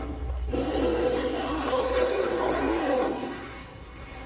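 CSX diesel freight locomotive sounding its air horn for a grade crossing. The end of a short blast is followed by a long blast that stops about three and a half seconds in, all over the low rumble of the engine. As the horn stops, the locomotive rolls past and the wheels clatter on the rails.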